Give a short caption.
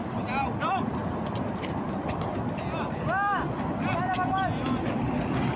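Players' voices shouting and calling out during an outdoor basketball game.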